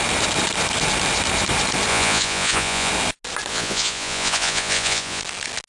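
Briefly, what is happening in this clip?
Paper pages of a notebook and a paperback book being leafed through.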